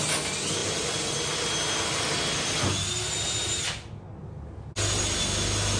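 Electric drill boring through the golf cart's metal roof-support frame: a steady whine that rises slightly in pitch just after the start. It stops about four seconds in, then starts again suddenly a second later and runs on.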